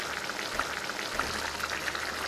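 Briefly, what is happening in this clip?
Tamarind gravy bubbling and sizzling steadily as it simmers in a pan.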